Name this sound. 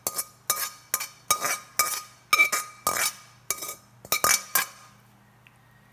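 spoon and pan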